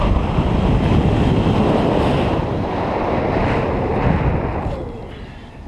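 Airflow rushing and buffeting over the microphone of a harness-mounted camera on a flying paraglider, easing briefly near the end.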